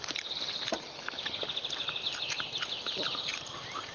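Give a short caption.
Crunching and chewing of crispy battered fried chicken, with many sharp crackles throughout, over birds chirping and trilling in the background.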